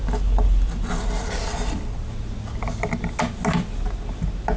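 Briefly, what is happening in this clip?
Plastic Lego bricks being handled: scattered sharp clicks and scraping of pieces rubbing together as parts are fitted and the built skeleton model is moved about on its base.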